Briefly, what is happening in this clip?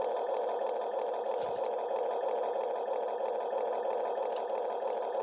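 Steady whir of a Huina RC construction toy's small electric motors and gearing running continuously.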